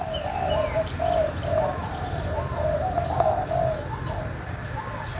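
A bird calling in a quick, steady series of short notes, two or three a second, with a few faint higher chirps early in the series, over a low background rumble.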